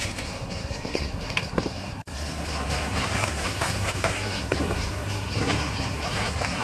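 Soap foam fizzing in a soaked wool shag rug: a dense run of tiny crackles and pops over a steady low hum, with a short scrubbing swish at the start.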